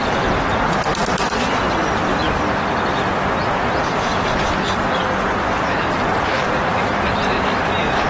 Soundscapes > Urban
20250312 JardinsMontbau traffic pigeons wind pleasant soft
Jardins, Montbau, pigeons, pleasant, soft, traffic, wind